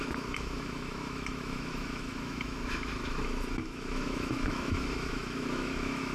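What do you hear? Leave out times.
Motorcycle engine running steadily at trail speed, with a few sharp knocks and clatter as the bike rolls over the rocky dirt trail.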